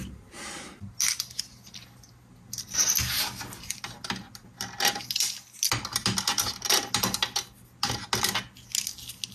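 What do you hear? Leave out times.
Hard plastic toy parts of a Bluey Keepy Uppy balloon game clicking, tapping and snapping as they are fitted together and its plastic discs are handled.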